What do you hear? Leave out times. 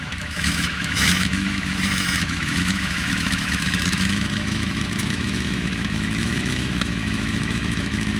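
A vintage Porsche prototype race car's engine idling loud and a little unevenly.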